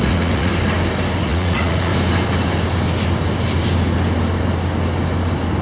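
Steady low rumble and hiss of VIA Rail stainless-steel passenger cars rolling along the track and away.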